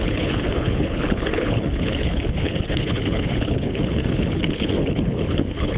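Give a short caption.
A mountain bike rattling down a rocky, gravelly trail, with wind buffeting the microphone: a dense, rough noise broken by many small knocks.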